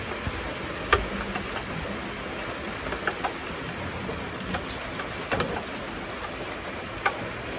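Light rain in eucalypt bush: a faint steady hiss with scattered, irregular sharp ticks of drops, the loudest about a second in and again near the end.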